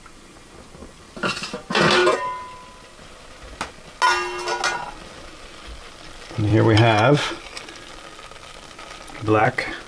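A metal spoon clinking and scraping in a stainless steel cooking pot as boiled Good King Henry seeds are stirred and scooped out to check that they are done, with one clink ringing briefly about halfway through.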